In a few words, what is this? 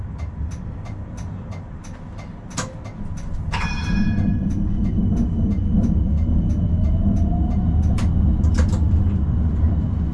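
tram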